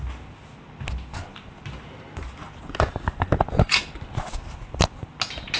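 Handling noise from the camera being picked up and carried: scattered clicks and knocks, with a quick run of taps about two and a half to three and a half seconds in and a sharp click about four and a half seconds in.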